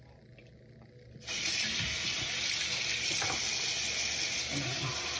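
Water tap turned on about one and a half seconds in, then running steadily into a sink.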